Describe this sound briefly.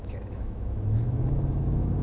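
2016 Ford F-150's 5.0 V8 heard from inside the cab over road noise.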